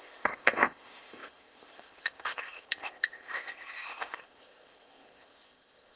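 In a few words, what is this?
kitchen utensils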